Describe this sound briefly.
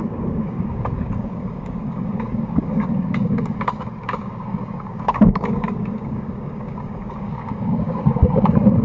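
Underwater sound in a swimming pool during an underwater hockey game: a muffled, shifting rush and gurgle of water around the submerged microphone, with many short sharp clicks and knocks scattered through it.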